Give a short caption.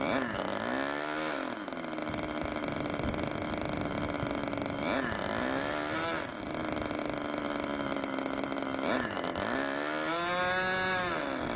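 Meteor 60 MkII two-stroke glow engine turning an 11x7 propeller on a test stand: it catches as the electric starter is applied and runs on steadily. Its revs climb and fall back several times.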